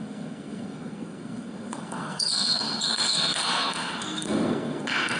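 Table tennis rally: sharp clicks of the ball off rackets and table, starting with a loud hit a little over two seconds in and coming faster near the end, with the players' shoes scuffing and squeaking on the hall floor between hits.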